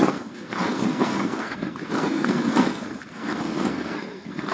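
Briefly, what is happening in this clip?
Skis scraping over hard-packed groomed snow during a run of turns.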